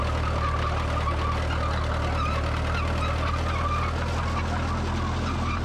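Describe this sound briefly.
1937 Allis-Chalmers M crawler's 4.9-litre four-cylinder petrol/TVO engine running steadily under load as the crawler tows a two-furrow trailed plough through the ground.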